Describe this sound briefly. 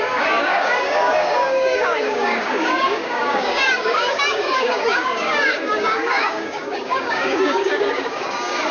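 Many overlapping voices chattering in a busy, crowded dining room, with no one voice standing out, at a steady level throughout.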